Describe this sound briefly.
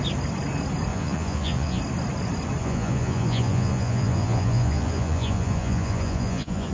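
Outdoor ambience.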